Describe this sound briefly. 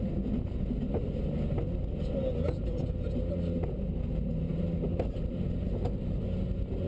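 Rally-prepared Dacia Duster's engine heard from inside the cabin while driving off-road, the revs rising and falling as it is worked through the gears, with scattered knocks and rattles from the car over the ground.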